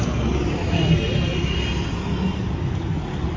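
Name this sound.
car engine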